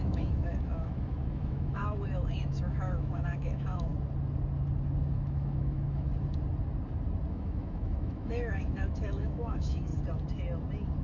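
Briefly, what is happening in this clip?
Steady road and engine rumble inside a car cruising at highway speed.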